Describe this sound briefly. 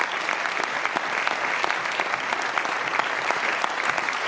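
An audience applauding, a dense, steady clapping of many hands that holds at an even level throughout.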